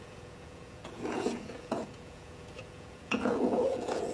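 Spoon stirring thick haleem in a metal pot, scraping against the pot. There is a short scrape about a second in and a sharp click near two seconds, then louder, steadier scraping and stirring from about three seconds in.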